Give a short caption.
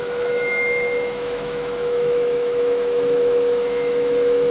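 Helicopter taking off, heard from inside the cabin.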